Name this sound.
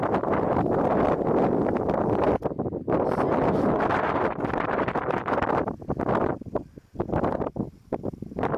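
wind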